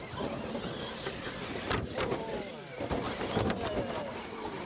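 Electric motors of RC rock crawlers whining, the pitch rising and falling with the throttle, as the trucks climb over rocks. Sharp plastic knocks about two seconds in and again past three and a half seconds come as the trucks tumble over and land on their roof and side.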